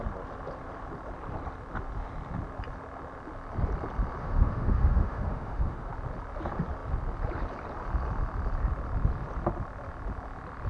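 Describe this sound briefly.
Sea water sloshing against the side of a small fishing boat.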